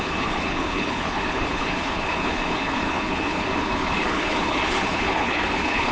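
JR Central 313 series 5000 subseries electric train running at a steady speed, heard from inside a car: continuous wheel-on-rail rumble with a faint, even whine over it.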